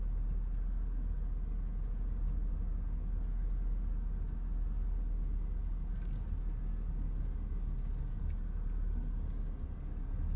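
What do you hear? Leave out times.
Truck engine running steadily with a deep low rumble as the truck reverses slowly.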